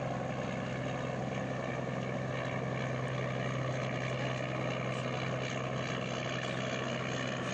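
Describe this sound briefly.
Shrimp trawler's engine running steadily as the boat passes along the waterway, a continuous low drone.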